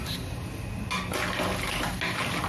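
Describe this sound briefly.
Mussels in their shells being stirred in a stainless steel pot.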